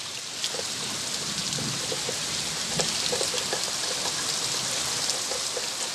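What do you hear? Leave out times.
Heavy rain pouring steadily onto a rice field and trees, a dense even hiss.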